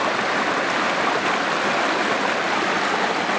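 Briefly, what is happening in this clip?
Small woodland stream running over rocks and a low cascade.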